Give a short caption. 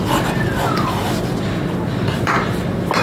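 A thin stick stirring and tapping inside a small metal cup.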